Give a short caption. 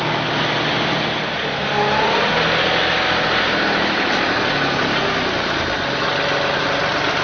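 Tractor engine running steadily, its pitch rising briefly a couple of times, with a few sharp knocks.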